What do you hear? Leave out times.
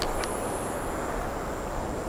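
Steady rush of Gulf surf washing around a wading angler, with wind on the microphone.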